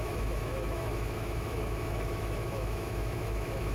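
A boat's engine running steadily under way, a constant low drone.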